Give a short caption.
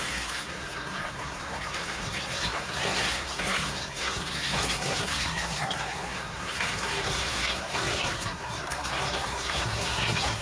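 Handheld shower head spraying water over a wet dog in a bathtub, a steady hiss of spray with water splashing off the coat and running into the bath.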